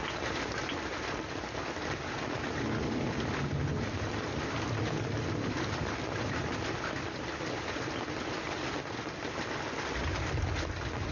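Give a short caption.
Steady rain falling on the hut's roof and the wet ground around it, a dense even patter.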